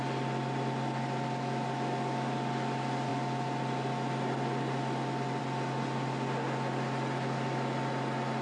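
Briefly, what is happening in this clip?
CNC vertical milling machine running: a steady low hum and several steady tones over a constant hiss as the spindle turns.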